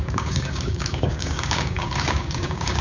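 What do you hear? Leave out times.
Foil booster packs crinkling and crackling as they are handled and cut open, in irregular bursts.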